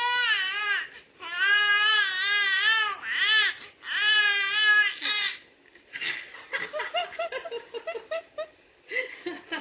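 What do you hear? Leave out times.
Infant crying in a series of long, high, wavering wails.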